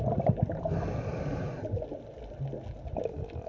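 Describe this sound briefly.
Muffled underwater rushing and bubbling picked up by a head-mounted camera as the swimmer moves through the water.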